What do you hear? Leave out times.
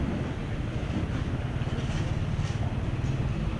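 Motorcycle engine running at low speed, with wind and road noise from the ride over rough concrete.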